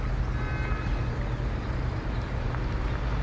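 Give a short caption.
A car driving: steady engine and road noise fading in.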